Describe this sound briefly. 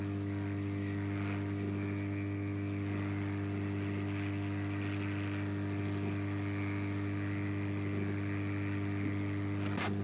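Hot-air soldering station running: a steady low electrical hum with a faint hiss of blown air, as the board is heated to melt the solder.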